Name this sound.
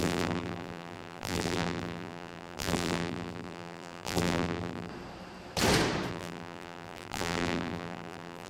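glass door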